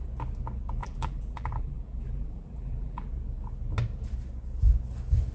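Light, irregular clicks and ticks of mixed nuts (cashews, almonds, walnuts) being scattered by hand onto yogurt spread on a parchment-lined tray, with a few soft low thumps past the middle and a steady low hum underneath.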